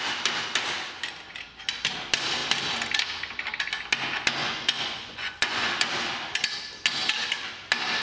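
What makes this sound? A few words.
hammer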